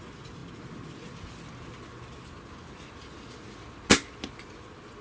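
A flatband slingshot fired with 1/4" steel ammo: one sharp, loud snap of the bands and pouch on release about four seconds in, followed a third of a second later by a much fainter click.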